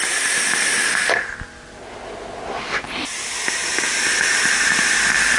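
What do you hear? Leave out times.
Two long drags on a Taifun GT IVs rebuildable tank atomizer. Air hisses through its narrowed airflow with a faint whistle, and the coil crackles as it vaporises the liquid.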